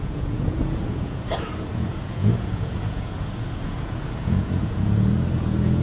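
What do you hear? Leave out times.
A tuk-tuk's small engine running in the open cab, its note rising and falling as it speeds up and slows in traffic, over steady road and traffic noise. There are a few sharp knocks from the ride.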